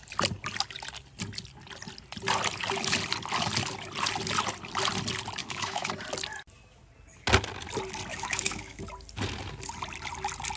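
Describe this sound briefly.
Water splashing and sloshing as hands scrub small round eggplants and cucumbers in a basin of water, in two long stretches with a short pause between, with sharp knocks as the vegetables hit each other.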